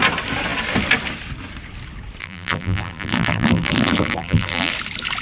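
Irregular knocks, thumps and short noisy bursts in an aluminium-hulled fishing boat while a small channel catfish is landed and handled, with the loudest cluster about two and a half to three and a half seconds in.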